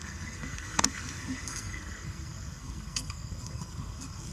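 Steady low outdoor rumble with a faint high hiss, broken by a sharp double click about a second in and a fainter click near three seconds.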